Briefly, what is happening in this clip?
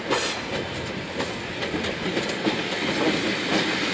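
A pair of ED45 electric locomotives running coupled together at low speed, their wheels knocking over rail joints and points.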